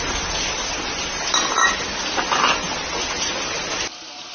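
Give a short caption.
Hand wet-sanding of a Yamaha RX100's aluminium engine side cover: abrasive paper rubbing and scraping on the wet metal.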